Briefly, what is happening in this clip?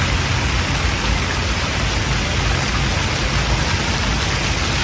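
Fountain jets splashing into a shallow reflecting pool: a steady hiss of falling water, with a low rumble underneath.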